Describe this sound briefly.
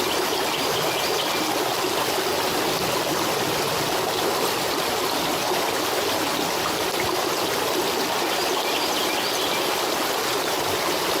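Shallow rocky creek flowing, a steady, even rush of running water.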